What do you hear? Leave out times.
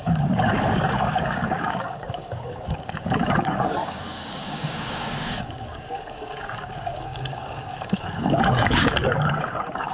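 Scuba diver breathing through a regulator underwater.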